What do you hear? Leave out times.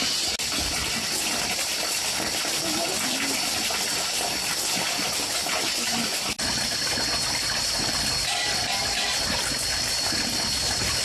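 Steady rushing noise of running water, with a steady high-pitched hum above it and a few short knocks.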